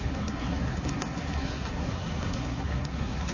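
Irregular clicking of a computer keyboard and mouse over a steady low hum.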